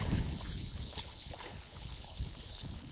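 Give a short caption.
Wind buffeting the microphone, a steady low rumble, with a few faint ticks.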